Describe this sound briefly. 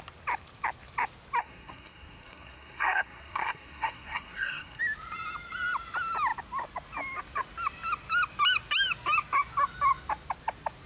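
Newborn puppies whimpering while nursing: many short, high cries that bend in pitch, coming in quick clusters.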